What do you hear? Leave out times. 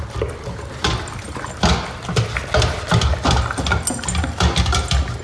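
A dog eating raw food from a stainless steel bowl.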